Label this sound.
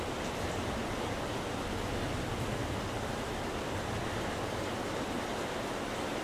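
ocean surf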